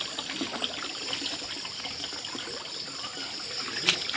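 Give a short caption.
Muddy pond water trickling and lapping as a person wades waist-deep and sweeps a landing net through it, with scattered splashes.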